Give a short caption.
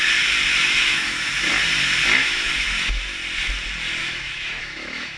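Honda 450 motocross bike's four-stroke single-cylinder engine revving up and falling back over and over as the rider accelerates, shifts and rolls off through the track sections.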